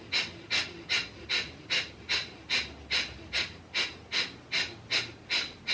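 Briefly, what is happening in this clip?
Kapalbhati (breath of fire) breathing.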